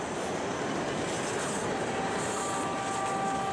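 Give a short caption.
Freight train of covered hoppers and boxcars rolling past close by: steel wheels on the rails give a steady rumble and clatter as the cars go by.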